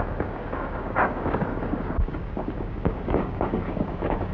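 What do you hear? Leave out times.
Several horses galloping.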